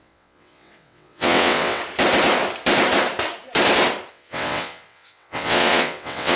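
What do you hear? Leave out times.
Gunfire in a firefight.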